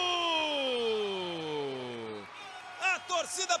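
A man's long drawn-out celebratory cry for a futsal goal, held for about two and a half seconds and sliding steadily down in pitch, followed near the end by a few short excited syllables.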